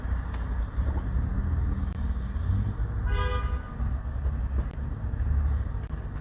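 A steady low rumble of background noise, with one short pitched tone about halfway through and a few faint clicks.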